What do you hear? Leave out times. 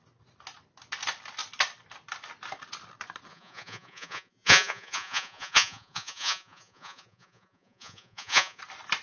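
Spring-powered Nerf Longshot blaster with a Jet Blaster Omni Kit being primed and fired dart after dart. Bursts of plastic clacking and rattling from the bolt action are broken by several sharp, loud snaps of the plunger firing.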